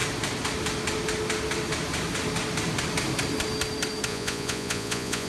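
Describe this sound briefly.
A Heidelberg V-30 web offset press and the Oxy-Dry sheeter it feeds, running in production. Steady loud machine noise with a constant hum and a fast rhythmic clatter.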